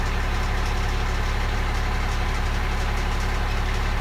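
Six-cylinder Cummins diesel engine in a 2017 Mack truck idling steadily.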